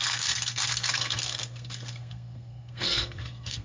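Thin clear plastic bag crinkling and tearing as it is pulled open by hand, dense for about the first second and a half, then a single short rustle about three seconds in.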